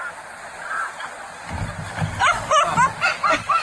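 A canoe capsizing at a riverbank, with a rapid series of short, high-pitched shrieks from people's voices starting about two seconds in.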